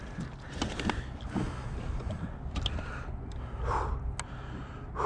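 Wind rumbling on the microphone over water lapping against a plastic kayak hull, with a few light clicks and knocks from the rod and gear, and two short swells of noise near the end.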